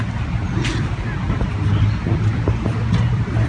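Steady low rumble of distant road traffic, with a few faint clicks.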